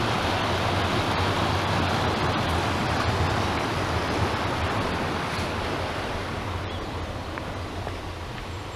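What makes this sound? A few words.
stream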